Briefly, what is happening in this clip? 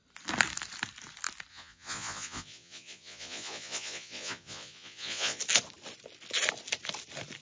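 A cardboard mailer wrapped in bubble wrap and packing tape being handled and opened: crinkling plastic and rubbing, scraping cardboard in irregular bursts.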